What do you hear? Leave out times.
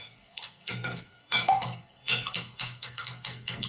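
A metal utensil beating eggs in a glass bowl, clinking against the glass in quick irregular runs of strokes with short pauses between.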